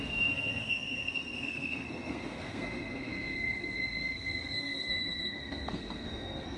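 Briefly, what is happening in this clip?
Double-stack container cars of a CN freight train rolling past with a steady rumble of wheels on rail. High-pitched wheel squeal comes and goes as the wheels work through the curve.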